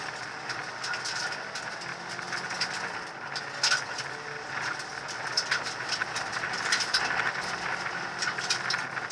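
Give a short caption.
Hyundai Accent rally car's engine heard from inside the cabin, revving up and down as the car is driven hard, with gravel and stones clattering against the underbody and loose parts of the cabin rattling.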